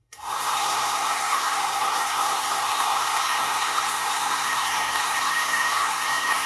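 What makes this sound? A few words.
hair dryer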